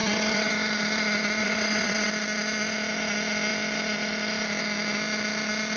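Team Orion CRF .21 7-port two-stroke nitro engine running steadily on its first break-in fire, a high buzzing note that holds one pitch throughout; it is running well at a good head temperature.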